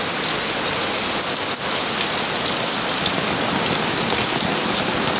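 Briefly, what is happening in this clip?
Steady rain falling into small tub ponds and onto the plants around them, a dense even hiss of drops splashing on the water surfaces.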